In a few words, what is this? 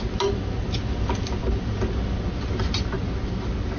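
hydraulic fittings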